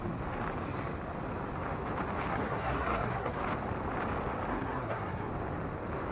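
Steady rush of wind over the microphone and road noise from a Yamaha motorcycle riding at moderate speed.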